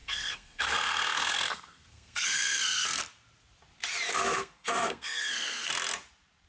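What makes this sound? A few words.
power drill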